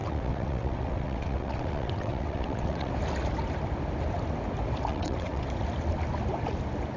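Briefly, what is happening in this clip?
Steady rushing of flowing river water, with a few faint clicks.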